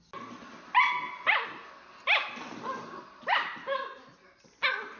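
A puppy barking: about six sharp, high barks spaced half a second to a second apart, each dropping in pitch.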